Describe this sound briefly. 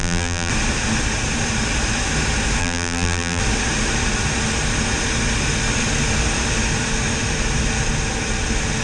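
Steady rush of air over a sailplane in gliding flight, heard from inside the cockpit.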